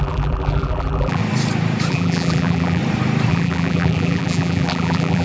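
Steady background ambience with a low rumble. About a second in it cuts abruptly to a different ambience with a steady hum, faint voices and scattered light clicks.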